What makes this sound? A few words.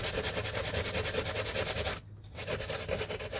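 wire brush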